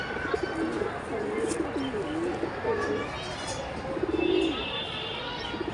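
Domestic pigeons cooing over and over, short low warbling calls that glide up and down. A brief higher chirping call comes about four and a half seconds in.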